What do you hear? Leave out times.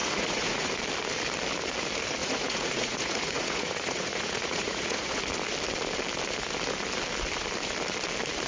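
Steady rain falling, an even wash of many drops with no letup.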